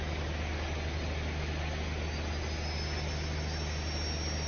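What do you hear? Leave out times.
Handheld electric grinder sharpening the carbide buttons of a borewell button drill bit: a steady motor drone with grinding hiss.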